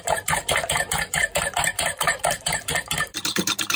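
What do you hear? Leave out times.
Raw egg being beaten with a metal fork in a ceramic bowl.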